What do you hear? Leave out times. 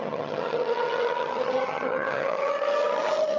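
Former Formula One car, a Toro Rosso, running at speed on a race track: a continuous high-revving engine note that climbs and drops in pitch several times as the driver works the throttle and gears.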